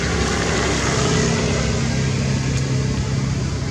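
A motor engine running with a steady low hum, swelling slightly about halfway through and then easing off.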